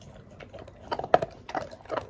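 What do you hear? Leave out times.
A Great Pyrenees puppy eating dry kibble from a stainless steel bowl: irregular crunching and chewing.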